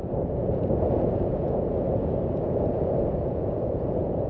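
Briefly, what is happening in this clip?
Steady low rumbling noise aboard a moving river cruise ship, the ship's running noise mixed with wind on the microphone.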